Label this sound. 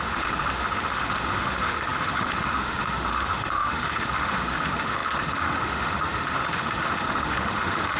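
aircraft engine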